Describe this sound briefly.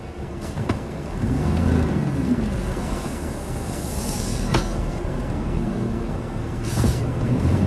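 Car engine and road noise heard from inside the cabin as the car moves off into a roundabout.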